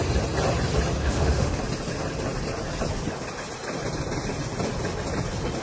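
Fishing boat's engine running under way, mixed with the rush of wind and water. The low rumble is heavier for the first couple of seconds, then eases.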